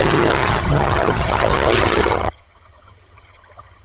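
Wind buffeting the microphone over water splashing and sloshing as a tandem inflatable kayak is paddled. About two and a half seconds in the noise cuts off suddenly, leaving near silence with faint water ticks.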